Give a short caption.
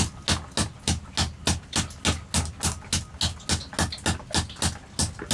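Hand-held stone pestle knocking on a flat stone grinding slab (Nepali silauto and lohoro), crushing garlic cloves and chilies.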